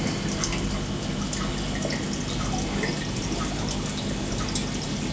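Aquarium air bubbles rising and popping at the water's surface, a steady stream of small irregular plops and trickling water over a steady low hum.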